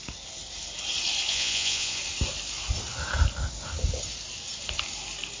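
Urad dal bhalle deep-frying in hot oil in a kadhai: a steady sizzle that swells about a second in. The oil spits a little because of the water on the cloth and hands used to shape the batter. A few soft low thumps of handling come in the middle.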